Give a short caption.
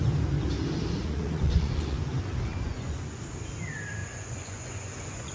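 Outdoor ambience.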